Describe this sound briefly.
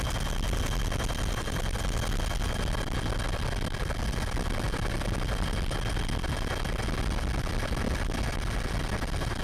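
Helicopter engine and rotor noise heard from aboard: a loud, steady drone with a thin high whine.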